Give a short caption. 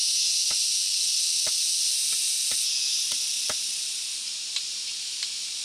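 A dense, steady, high-pitched chorus of forest insects.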